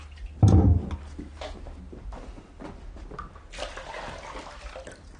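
Water being scooped with a wooden dipper and poured into a basin on the floor: a heavy knock of the dipper just under a second in, small clinks and splashes, then a stretch of pouring and trickling near the middle.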